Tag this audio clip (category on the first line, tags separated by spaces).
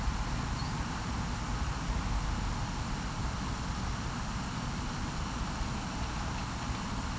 Soundscapes > Nature
soundscape nature alice-holt-forest field-recording natural-soundscape meadow raspberry-pi phenological-recording